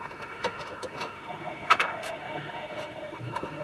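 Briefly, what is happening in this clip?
Old plastic pipe exhaust fan being worked loose and pulled off the wall by hand, with a screwdriver to help: irregular clicks and knocks of the plastic housing and grille, with some scraping as it shifts in its mounting.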